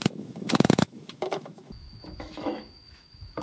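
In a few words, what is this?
nail gun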